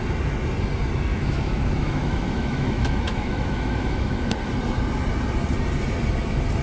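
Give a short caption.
Steady low rumble of a Scania semi-truck's engine and tyres heard from inside the cab as it descends a steep mountain grade, with a few faint ticks.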